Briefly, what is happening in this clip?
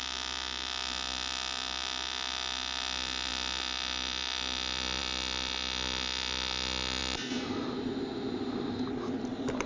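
AC TIG welding arc on aluminum plate.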